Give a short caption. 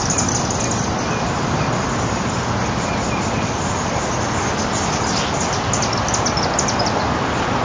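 Outdoor evening ambience.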